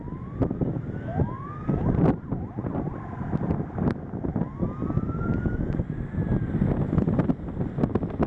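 Car driving along a wet highway: loud road and wind noise with irregular knocks, and a siren wailing faintly over it, its pitch rising and falling several times.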